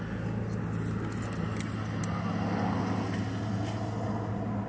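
Steady low hum of a motor vehicle engine running, with a few faint metallic clinks.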